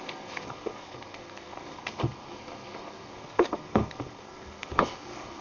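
Corgi eating udon noodles from a bowl: irregular smacking and chewing clicks, the loudest few in the second half.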